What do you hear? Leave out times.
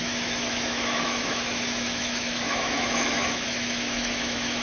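Aquarium running quietly: water bubbling and trickling with a steady low hum, and a few faint ticks.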